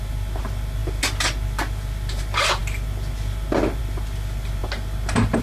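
Scattered clicks and knocks of tools being handled on a workbench, over a steady low hum. The loudest knock comes near the end.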